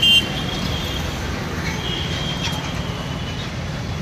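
Steady road-traffic rumble, with two quick high-pitched horn toots right at the start and a fainter, longer horn tone about two seconds in.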